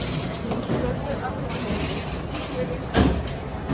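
Steady rush of noise with faint voices in the background and a short, loud knock about three seconds in.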